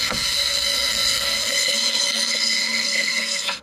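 Cordless electric screwdriver running with a steady whine as it turns the BMW E36 convertible top's latch drive through its Allen socket in the windshield header, with one click shortly after the start. It stops suddenly just before the end.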